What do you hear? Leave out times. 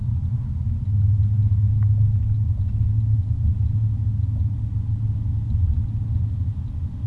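Car driving, heard from inside the cabin: a dense, steady low rumble of engine and road.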